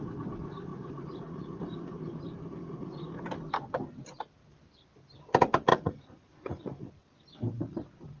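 A small engine idling steadily, cut off about three and a half seconds in, then several sharp clicks and clunks, the loudest around the middle. Faint high bird chirps repeat throughout.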